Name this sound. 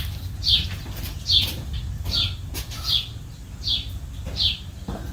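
bird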